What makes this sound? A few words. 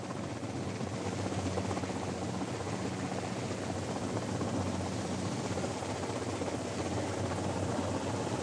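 engine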